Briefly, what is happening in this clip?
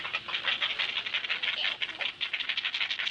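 Great blue heron nestlings begging for food while being fed, giving a fast, rhythmic run of clacking calls.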